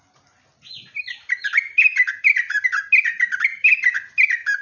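Yellow-vented bulbul (trucuk) singing a long, rapid run of bubbly, down-slurred whistled notes, about four a second, starting about a second in.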